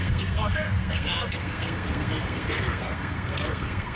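Small tour boat's engine running slowly with a steady low rumble, water sloshing against the hull, and a few brief faint calls or voices over it.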